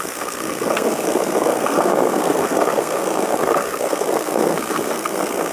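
Wind and road noise from riding a road bike along an asphalt path, picked up by a bike-mounted camera: a steady rushing that rises and falls with the wind, with faint scattered ticks.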